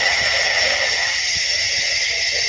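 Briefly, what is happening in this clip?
Small single-engine propeller plane taxiing.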